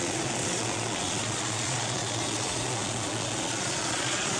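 Wingless mini sprint cars racing on a dirt oval, several engines running together in a loud, steady drone.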